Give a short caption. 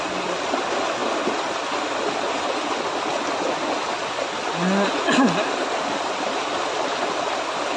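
Small stream rushing steadily over a low rocky cascade.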